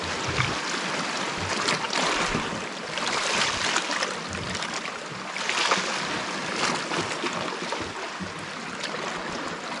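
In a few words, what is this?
ocean waves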